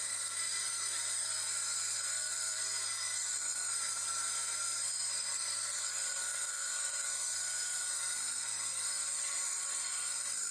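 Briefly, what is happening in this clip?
Angle grinder with a cutting wheel running steadily under load, cutting through the metal casing of a small compressor to open it. It runs without a break.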